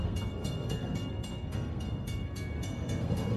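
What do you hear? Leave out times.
Autorack freight cars rolling past at speed: a steady rumble and clatter of steel wheels on rail that swells and ebbs as each car goes by, with a steady high ringing over it.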